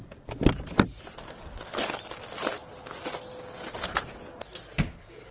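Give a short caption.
Doors opening and shutting with knocks from the handheld phone: a run of separate thumps.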